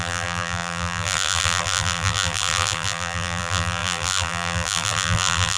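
Plastic speed cube being turned rapidly by hand, giving bursts of quick clicks and clacks as the layers snap round, starting about a second in.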